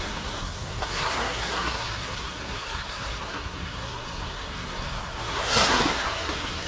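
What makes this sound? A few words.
ocean waves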